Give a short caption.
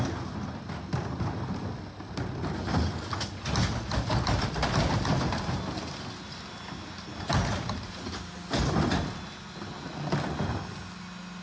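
A Mack MRU garbage truck's diesel engine idles steadily behind a McNeilus rear loader. Over it come many loud bangs and thuds as plastic trash carts are knocked against the hopper edge and emptied by hand, and their lids slap shut.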